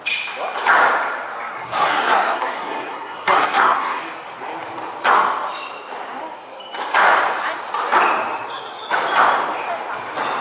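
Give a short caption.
Squash rally on a glass court.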